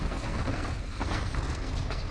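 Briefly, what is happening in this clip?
Mountain bike descending a dirt trail at speed: heavy wind buffeting on the microphone over the rumble of knobby tyres on dirt and leaves, with frequent short knocks and rattles as the bike hits bumps.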